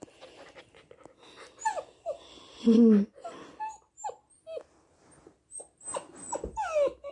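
Young husky–bernedoodle puppy whining in a series of short cries that fall in pitch, the loudest a lower yelp about two and a half seconds in.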